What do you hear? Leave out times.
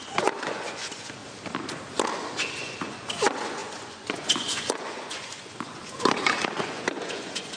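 Tennis rally on a hard court.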